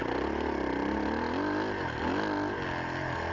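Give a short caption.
Off-road vehicle's engine running under way, its pitch rising and falling over and over as the throttle is opened and eased.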